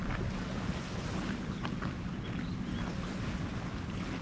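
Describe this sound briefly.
Wind buffeting the microphone as a steady low rumble, with faint footsteps on a dirt trail.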